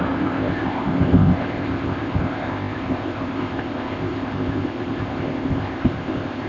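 Truck engine and road noise heard from inside the cab while driving, a steady drone, with one brief louder bump about one and a half seconds in.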